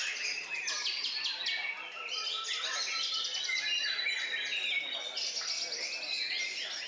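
White-rumped shama singing a continuous, varied run of whistles, trills and chattering notes, with other caged songbirds singing at the same time.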